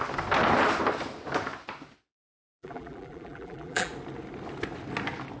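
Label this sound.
kettle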